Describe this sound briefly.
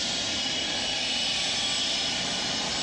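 Trauma helicopter on the ground with its turbine engines and rotor running: a loud, steady high turbine whine over a continuous rushing noise.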